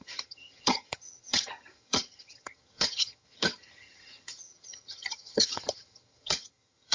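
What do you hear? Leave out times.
A large knife chopping chicken into pieces on a round wooden log block.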